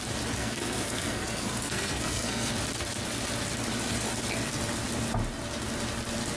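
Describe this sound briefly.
Squid-ink paella rice sizzling and crackling steadily in a steel paella pan over a high gas flame, as the bottom crust toasts in the final step.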